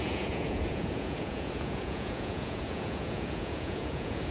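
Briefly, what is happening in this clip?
Steady rushing of river water pouring over a weir, a constant loud roar of noise.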